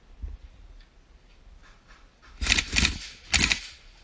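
Electric airsoft rifle firing short full-auto bursts, each a rapid rattle of clicks. Two bursts come just after halfway, and a third starts at the very end.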